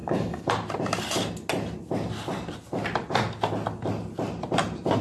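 Hands pressing and patting pizza dough flat on a steel plate: a run of irregular soft thuds and taps, about two a second.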